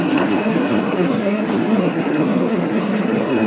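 R160 subway train running along the track, heard from inside the car: a steady rumble of wheels and motors with a faint high whine riding over it.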